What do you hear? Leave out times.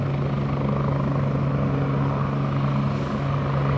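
Agusta A109E Power twin-turbine helicopter running on the ground and taxiing on its wheels, main rotor turning: a steady turbine whine and rotor hum over a low drone.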